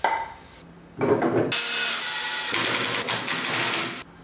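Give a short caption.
Woodworking power tools at work.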